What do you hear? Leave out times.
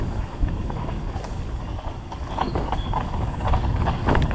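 Mountain bike descending a dirt trail, heard from the bike itself: a steady low rumble of tyres on dirt.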